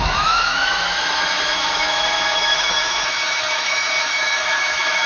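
Electric starter cranking a Piper Saratoga's six-cylinder Lycoming engine with the spark plugs out and the ignition off, spinning the propeller without firing. It comes in suddenly with a whine that rises as it spins up, then holds steady. This is a dry crank to bring up oil pressure after fresh oil and a new filter.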